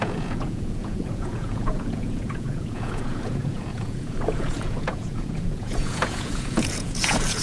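Steady low rumble of wind on the microphone and water slapping against a fishing boat's hull, with scattered faint knocks and a louder rushing noise about seven seconds in.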